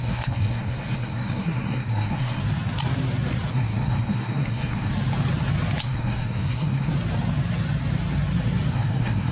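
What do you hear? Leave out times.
Outdoor background sound: a steady low rumble under a continuous high-pitched insect drone.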